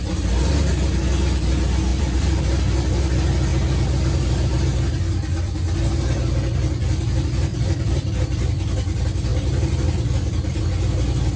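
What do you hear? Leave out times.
A 427 cubic-inch LSX V8 running loud.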